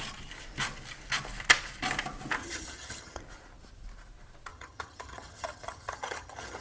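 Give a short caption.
Pen scratching on paper as lines are drawn, with rubbing of the paper and ruler: faint, irregular strokes.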